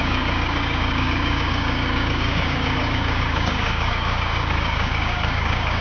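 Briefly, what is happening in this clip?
Engine of a Nissan 4W73 'One Ton' weapons carrier running steadily at a slow crawl and idle.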